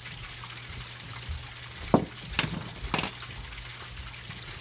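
Three short clicks in quick succession around the middle, over a steady low hum: small metal and plastic parts of a Traxxas X-Maxx 8S rear differential knocking as the center section is pushed out of the ring gear and set down.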